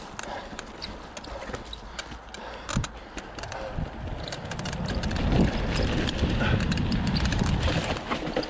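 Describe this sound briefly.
Cannondale Scalpel mountain bike ridden down a bike park trail: tyres rolling over dirt, with the bike clattering and squeaking over bumps.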